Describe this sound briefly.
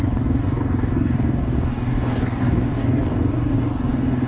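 Yamaha TW200's single-cylinder four-stroke engine running steadily while the motorcycle rides along.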